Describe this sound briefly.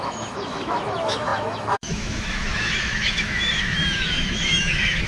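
A flock of flamingos honking and chattering.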